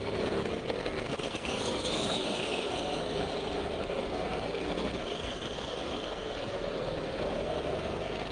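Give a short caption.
Go-kart engine running under the driver, revving up and falling back again and again through the bends, with tyre squeal on several corners.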